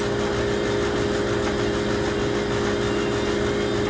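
Steady hum of an electric appliance motor in the room, a constant drone with a few fixed tones.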